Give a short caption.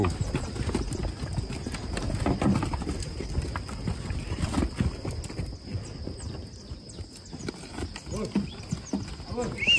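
Young Nelore and Aberdeen-cross bull calves in a corral.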